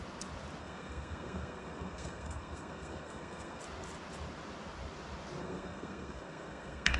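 Light clicks and ticks of carbon-fibre quadcopter frame plates being handled, with a quick run of small ticks about two seconds in. A sharper click near the end as the frame is set down on the bench mat.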